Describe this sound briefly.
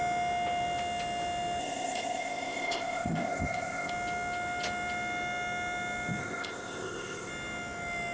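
Metal clanks as the aluminium platform of a Maxon tuck-away lift gate is folded over by hand.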